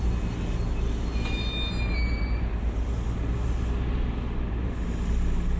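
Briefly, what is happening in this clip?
Train running on the rails with a steady low rumble.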